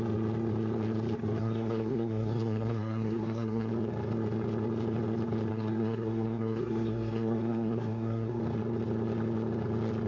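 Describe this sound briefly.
Large homemade straight-tube valveless pulse jet engine running steadily on gasoline: a loud, continuous drone that holds one pitch.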